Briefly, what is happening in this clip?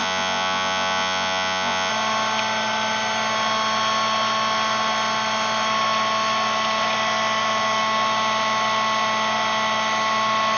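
Craft heat tool (embossing heat gun) running steadily, its fan blowing hot air with a constant hum and a high whine.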